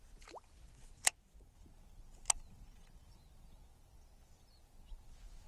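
Two sharp clicks about a second apart over a low, steady outdoor rumble.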